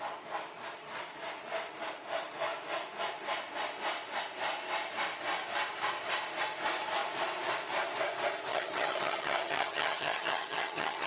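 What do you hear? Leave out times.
Narrow-gauge Denver & Rio Grande #346, a 2-8-0 steam locomotive, chuffing as it pulls a passenger train, its exhaust beats coming fast and even.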